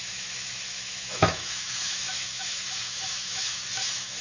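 Chopped onions, tomatoes and garlic sizzling in oil in a nonstick frying pan while being stirred. There is one sharp knock about one and a half seconds in. After that the pan is shaken and the vegetables toss and swish in it in a rhythm.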